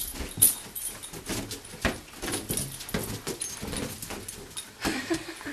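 A small dog leaping at and batting rubber party balloons: hollow balloon thumps and paw scrabbles, with the dog's collar tags jingling. The busiest burst of knocks comes near the end.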